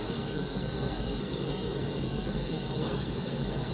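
Steady low background hiss with a faint hum: room tone, with nothing else happening.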